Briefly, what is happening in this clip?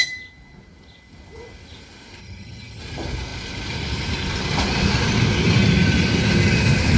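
An ED9M electric multiple unit gives a short high-pitched whistle blast.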